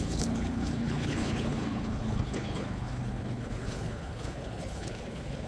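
A low, steady motor hum over a low rumble, fading out after about three seconds.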